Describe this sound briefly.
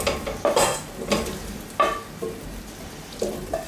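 Diced raw potato scraped off a metal spoon into a stainless steel pot, with repeated clinks and knocks of metal on metal.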